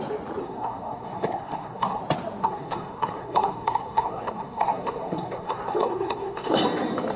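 A horse's hooves on an indoor arena floor at a walk: a run of irregular soft thuds and clicks, with one louder sharp noise about six and a half seconds in.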